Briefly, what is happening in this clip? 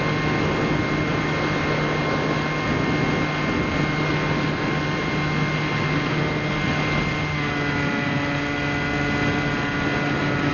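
Bixler RC plane's electric pusher motor running steadily in flight, heard from on board as a constant hum-like whine over rushing air.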